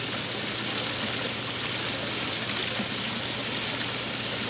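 Steady running water from a backyard water-feature trough, an even unbroken rush.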